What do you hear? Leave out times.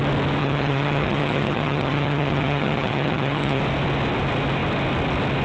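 Motor and propeller of a radio-controlled glider heard from an onboard camera, a loud steady drone mixed with rushing air noise.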